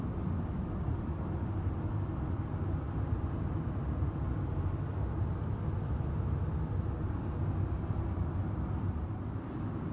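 Steady low rumble of an Airbus A320-200 cabin in flight: engine and airflow noise, heaviest in the low end and unchanging throughout.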